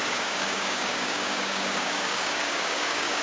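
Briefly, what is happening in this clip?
Mallnitzbach mountain stream rushing over rocks in the gorge.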